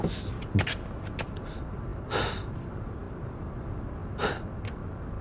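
A quiet room with a few faint, short rustling noises: two soft rushes about two seconds apart and a couple of light clicks.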